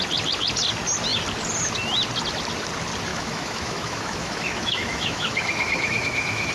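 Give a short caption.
Steady rush of a waterfall, with birds singing over it: several times a quick run of high chirps, and in between short held whistles.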